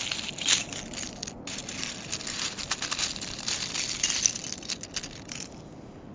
LAiguillon-sur-Mer, France - Playing with shells
On the desert beach on a stormy evening, playing with shells mounds.